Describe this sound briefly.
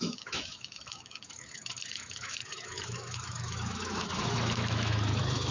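A motorcycle engine approaching.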